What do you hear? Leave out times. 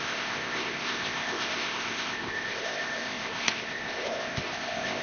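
Fully automatic horizontal hydraulic baler running: a steady machine hum with several held tones.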